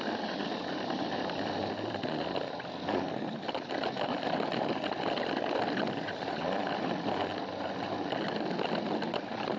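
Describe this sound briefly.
Battery-powered Plarail Thomas toy train running, heard from on board: a steady whir of the small motor and gears, with frequent clicks and rattles as the wheels roll over the plastic track joints.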